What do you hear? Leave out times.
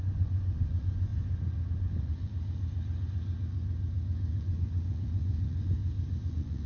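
Freight train's diesel locomotive engine running with a steady low rumble, growing louder as the train approaches.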